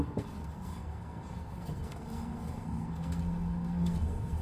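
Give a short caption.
Inside a Yutong E10 electric bus on the move: low road rumble under a steady high electric hum, with scattered rattles from the interior.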